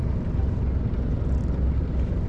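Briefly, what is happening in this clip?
Fishing boat's engine running steadily: a continuous low rumble with a faint steady hum above it.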